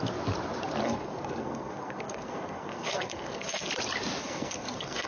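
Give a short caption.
Water noise around a fishing kayak, with scattered sharp clicks and knocks from handling gear and a freshly caught crab.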